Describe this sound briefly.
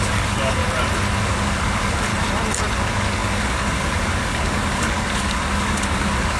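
Police SUV engine idling with a steady low rumble.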